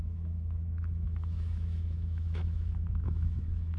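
A boat's engine running with a steady low drone, with a few faint clicks over it.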